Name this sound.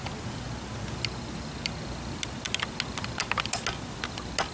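camera handling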